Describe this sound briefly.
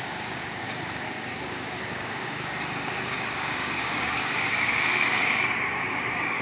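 Komatsu crawler excavator running under load as it tracks up the ramps onto a truck's deck.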